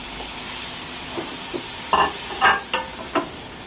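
Onions and carrots sizzling steadily in a Ninja Foodi multi-cooker's pot, being stirred. Near the middle, a few sharp knocks and scrapes against the pot.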